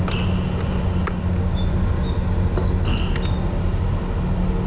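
Steady low engine hum, with a few short sharp clicks over it.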